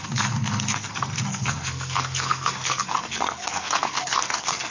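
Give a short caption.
Horses' hooves clip-clopping on a dirt road as riders and a horse-drawn cart pass.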